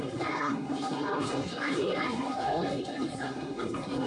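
Children's voices talking and chattering, several overlapping, with no pause.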